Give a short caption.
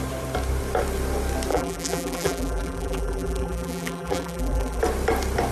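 Käsespätzle and onions sizzling as they fry in a nonstick pan.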